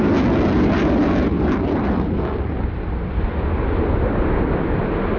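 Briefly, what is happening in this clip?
Loud jet noise from the Swiss F/A-18C Hornet's twin General Electric F404 turbofans during a display manoeuvre.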